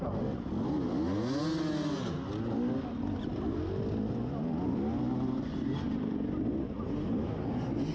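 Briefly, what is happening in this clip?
Beta enduro motorcycle engine revving up and down in repeated quick rises and falls while the crashed bike is got going again and ridden off.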